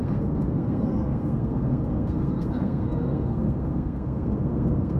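Steady cabin noise of a Boeing 737 MAX 8 airliner in flight: the rush of airflow and its CFM LEAP-1B engines, low and constant.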